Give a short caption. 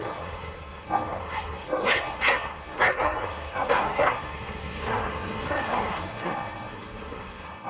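Puppies yipping and barking in short, irregular bursts while playing together.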